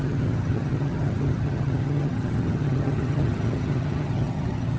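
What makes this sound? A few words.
forklift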